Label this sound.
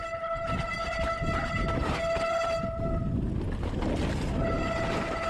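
bike brakes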